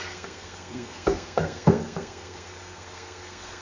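Wooden spatula knocking against the side of an aluminium pot while stirring macaroni: four quick knocks about a third of a second apart around the middle, over a faint steady low hum.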